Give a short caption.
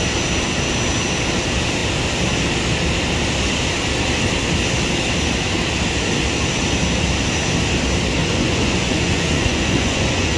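Jet engines of a twin-engine widebody airliner at takeoff power, a steady roar that slowly fades as the aircraft rolls away down the runway and climbs out.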